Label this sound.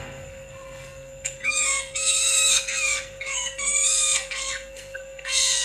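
shrike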